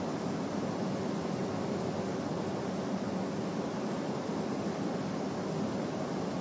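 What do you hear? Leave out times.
Steady cockpit noise of a Cessna 208B Caravan in flight on approach: its single Pratt & Whitney PT6A turboprop engine and propeller running evenly, heard from inside the cabin.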